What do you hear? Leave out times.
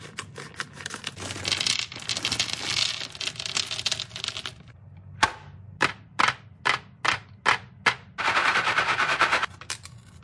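Candy packaging handled and opened and chewy candies tipped into a bamboo platter.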